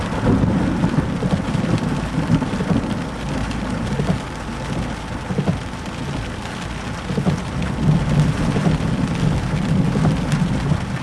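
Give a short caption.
Thunder from a lightning strike, a low rumble that swells and fades several times, over the steady hiss of heavy rain.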